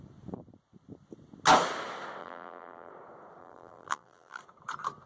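.450 Bushmaster bolt-action rifle firing a single shot about one and a half seconds in, loud, with a long echoing tail that dies away over about two seconds. Near the end, a few quick metallic clicks as the bolt is worked to eject the spent case.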